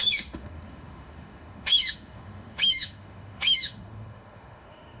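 Green-cheeked conure giving four short, loud calls about a second apart.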